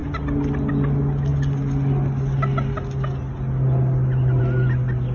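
Chickens clucking in short, scattered calls, over a steady low hum.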